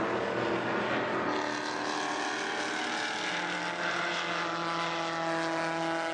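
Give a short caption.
Race car engines running hard as cars lap the road course, with the pitch rising and falling as they accelerate, shift and pass.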